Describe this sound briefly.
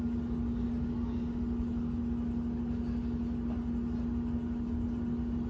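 Steady mechanical hum: one constant low-pitched drone over a low rumble.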